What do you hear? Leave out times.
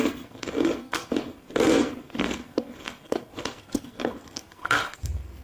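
Close-up crunching and chewing of hard lumps of white edible chalk (nakumatt).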